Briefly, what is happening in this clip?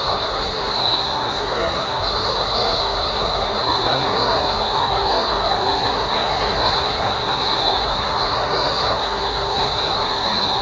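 Steady high-pitched insect chorus in the woods, with a faint regular pulse.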